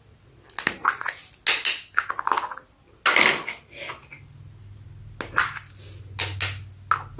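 Clear plastic bead containers clicking and knocking as they are handled, and small foam beads rattling out onto slime in a glass dish, in two bursts of sharp clicks with a quiet spell between.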